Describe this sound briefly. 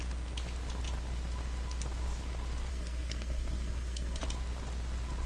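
Computer keyboard keys clicking faintly and irregularly as code is typed, over a low steady hum.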